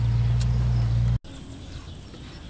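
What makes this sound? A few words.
bird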